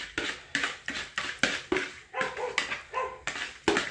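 A whisk scraping pie filling out of a mixing bowl in quick repeated strokes, about two or three a second, with a few short squeaks near the middle.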